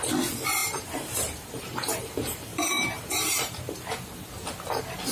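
Metal spoon and plastic fork clinking and scraping against a ceramic bowl while eating fried noodles, in a string of short strokes with chewing sounds between them. The louder clatters come a little past halfway and near the end.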